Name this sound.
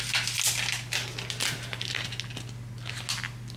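snack wrapper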